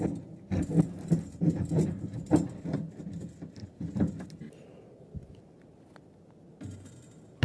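Irregular rattling and rustling from handling a basketball net as it is hooked onto the hoop's rim. It dies down about halfway through, and one sharp click comes near the end.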